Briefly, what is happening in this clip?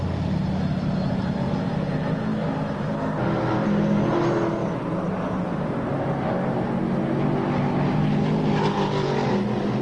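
Dirt modified race car's V8 engine running hard at racing speed. Its pitch rises and falls repeatedly as the car laps the track.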